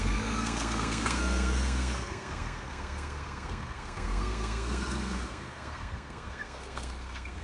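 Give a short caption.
Automated side-loader garbage truck working its hydraulic pickup arm: the diesel engine revs up in spells to drive the hydraulics, with a whine that rises and falls, and several sharp knocks as the cart is grabbed, tipped into the hopper and set down.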